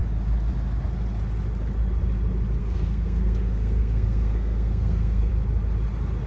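A sailing yacht's auxiliary engine running steadily at low speed under way, with a wash of wind and water noise over it.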